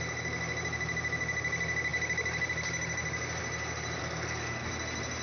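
Pen-style non-contact voltage tester beeping in a fast, high-pitched pulse that grows a little louder around the middle. It is picking up live voltage through the ceiling well away from the light fixture, from the house's old knob-and-tube wiring.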